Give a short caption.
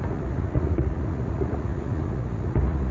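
Distant aerial fireworks shells bursting: about ten sharp booms and cracks at irregular intervals over a steady low rumble.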